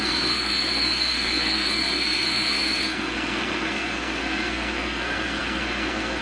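A high-speed steel lathe tool held by hand against the white wheel of a running tool grinder: a steady grinding hiss with a high, steady tone while the edge is finished. It stops about two and a half seconds in, when the tool is lifted off, and the grinder's motor keeps running with a steady hum.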